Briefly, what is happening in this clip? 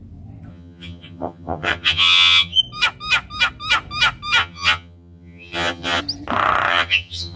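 Javan myna singing.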